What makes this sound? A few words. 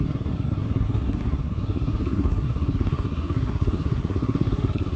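motorcycle engine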